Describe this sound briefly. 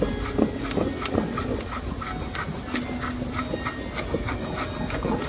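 Knife blade shaving thin curls down a wooden stick while making a feather stick.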